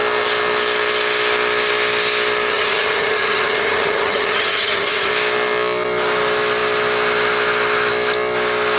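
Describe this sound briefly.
Small airbrush compressor running with a steady hum while the airbrush hisses, spraying white primer onto a wooden crankbait.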